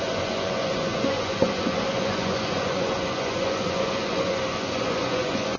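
Steady machine-like hiss with a faint hum, cutting off suddenly near the end.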